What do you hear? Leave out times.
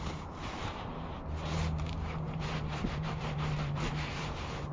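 Packing foam and cardboard rubbing and scraping as a box is unpacked by hand, over a steady low hum.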